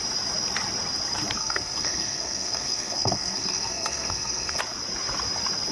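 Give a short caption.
Steady high-pitched chorus of insects. Small clicks and knocks from hands rubbing chili paste into a raw duck in a metal pan are scattered over it.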